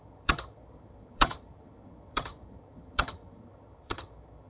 Sound effects > Objects / House appliances
CMPTKey-Blue Snowball Microphone, CU Space Bar Nicholas Judy TDC
Pressing a space bar on a keyboard.
keyboard, space-bar, Blue-brand, Blue-Snowball